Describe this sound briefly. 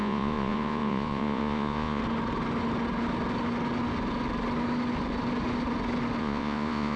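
Mini ROK kart's 60cc two-stroke engine running at race speed, heard from onboard with wind noise on the microphone.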